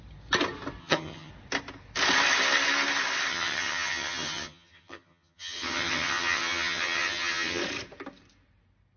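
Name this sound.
cordless ratchet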